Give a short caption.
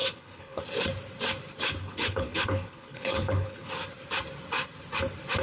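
Knife chopping stacked banana stem slices into small pieces on a chopping board.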